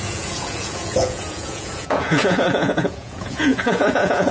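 Tteokbokki sauce simmering in a frying pan: a steady bubbling hiss. About two seconds in, louder pitched vocal sounds come in twice, each about a second long.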